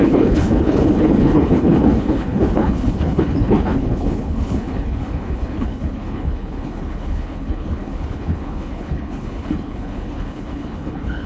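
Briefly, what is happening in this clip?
Inside the cabin of a JR 209 series 1000-number electric train slowing into a station.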